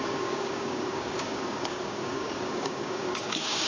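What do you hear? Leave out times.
YAC Japan YIK-016X automatic jacket ironing machine humming steadily, with scattered clicks, while a jacket is clamped onto its form.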